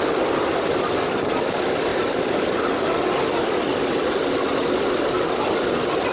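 Jet engines of a twin-engine wide-body airliner taxiing at low thrust, a steady rushing rumble that holds level throughout, with one brief click about a second in.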